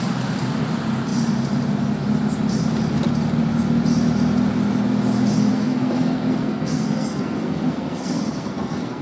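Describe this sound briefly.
Car engine droning steadily at highway cruising speed, heard from inside the cabin together with road and wind noise.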